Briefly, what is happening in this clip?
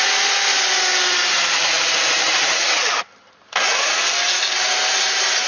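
Two-stroke Stihl chainsaw running under load as it carves a notch into a round log, its engine pitch slowly wavering up and down as the bar bites into the wood.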